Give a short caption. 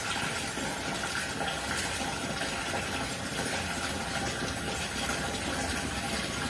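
Water pouring steadily through small holes punched in a cut plastic bottle and splashing onto a cotton cloth as a newly planted aquarium is slowly filled. The cloth keeps the stream from stirring up the substrate.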